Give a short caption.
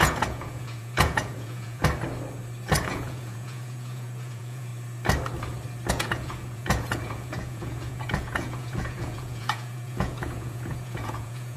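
Upper die of a forging hammer striking red-hot steel held in tongs on the bottom tool.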